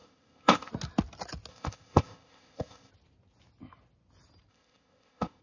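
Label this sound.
axe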